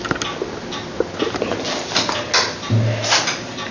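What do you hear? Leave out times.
Room tone with irregular small clicks and taps scattered throughout, and a few sharper ticks among them.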